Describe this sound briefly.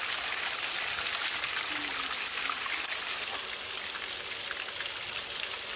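Steady rushing splash of water pouring over a small rock waterfall into a stone basin.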